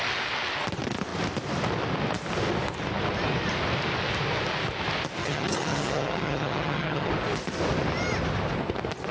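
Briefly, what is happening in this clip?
Aerial firework shells bursting in a salute display.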